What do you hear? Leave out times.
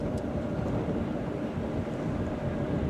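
Freight train of tank wagons hauled by an electric locomotive, rolling along the riverside line: a steady rumble of wheels on rails that grows slightly louder. It is heard from a river boat, over the boat's own steady engine drone.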